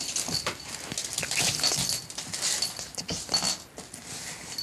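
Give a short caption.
Thin plastic flyer strapping strips rustling and skittering on a wooden floor as a cat bats and pounces on them, in irregular bursts of scuffling with a few sharp clicks.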